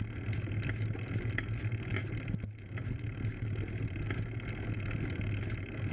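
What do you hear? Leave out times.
Road bike rolling slowly over a dirt road, heard through a frame-mounted action camera: a steady low rumble and hiss of tyres on the dirt, with many small rattling clicks from the bike.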